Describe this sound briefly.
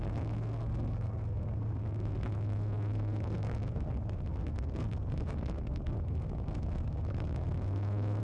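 Motorcycle engine running on the road under loud wind rush on an onboard camera's microphone.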